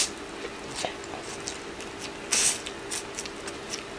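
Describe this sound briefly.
A man slurping spaghetti noodles off a fork.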